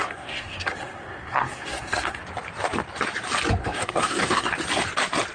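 Footsteps crunching through dry leaf litter and twigs on a forest path: irregular crisp steps, several a second.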